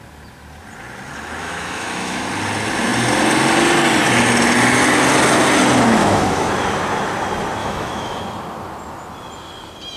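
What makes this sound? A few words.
diesel engine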